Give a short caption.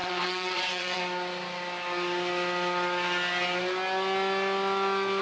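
Electric orbital finishing sander running on a wooden board: a steady buzzing motor hum with the pad's scratching on the wood, shifting slightly in pitch as it is pushed around.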